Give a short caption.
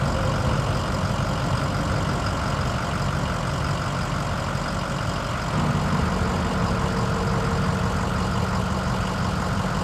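Ford F-550 service truck's engine idling steadily. Its level jumps at several edits.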